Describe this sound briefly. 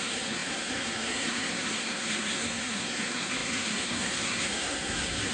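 Safety valves of the GWR Castle class steam locomotive 7029 Clun Castle blowing off, a loud steady hiss of escaping steam: the boiler is at full working pressure while the engine stands.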